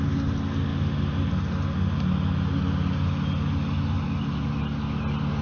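Lawnmower engine running steadily, a low unbroken drone.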